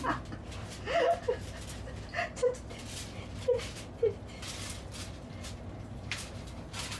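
Several short, pitched whimper-like vocal sounds, spaced out over a few seconds, with a few light clicks in between.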